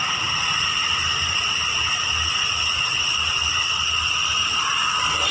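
A steady, high-pitched insect chorus, with a low rumble underneath. A brighter, higher tone joins in about five and a half seconds in.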